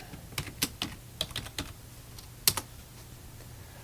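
Typing on a computer keyboard: a short run of irregular key clicks as a brief chat message is typed and entered.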